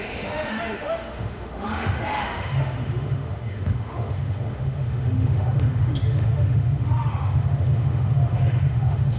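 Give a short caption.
Basketball bouncing on a hardwood gym floor.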